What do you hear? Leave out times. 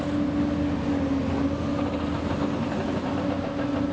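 Heavy hydraulic excavators digging at a foundation, led by a Cat 385BL: big diesel engines running steadily under load with a constant drone.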